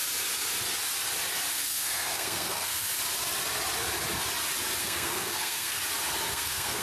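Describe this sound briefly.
Kärcher pressure washer jet spraying a boat's hull, a steady loud hiss of water that shifts in texture as the jet moves over the surface, blasting the hull clean before antifouling.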